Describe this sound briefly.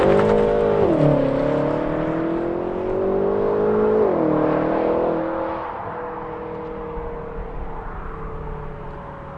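BMW M6 Gran Coupé's 4.4-litre twin-turbo V8 revved again and again.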